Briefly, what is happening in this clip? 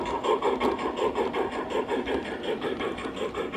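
LGB model steam locomotive chuffing rhythmically as it passes, with the rattle of its freight wagons behind. The sound fades steadily as the train runs away.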